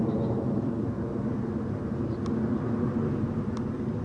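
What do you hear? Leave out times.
Twin-engine jet airliner on approach passing high overhead: a steady low rumble.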